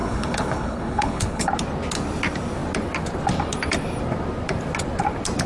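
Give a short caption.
Irregular sharp clicks and taps of an Allen key being seated in and turned on the towing mirror's mounting bolts in the door, the bolts being snugged up firm.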